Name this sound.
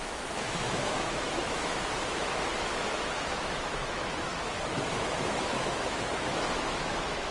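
ocean waves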